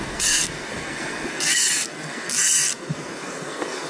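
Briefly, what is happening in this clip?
River water rushing steadily.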